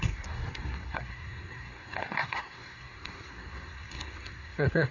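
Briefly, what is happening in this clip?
A quiet stretch broken by a few faint, short clicks and knocks.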